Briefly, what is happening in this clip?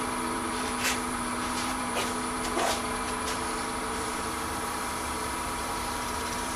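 Wood lathe running steadily at speed with nothing cutting: a constant motor hum.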